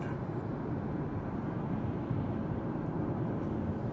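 Steady road and engine noise of a car driving at speed, heard from inside the cabin.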